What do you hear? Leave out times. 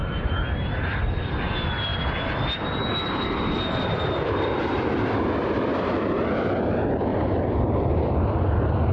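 Lockheed F-16C fighter jet engine on landing approach: a high whine over a deep steady rumble.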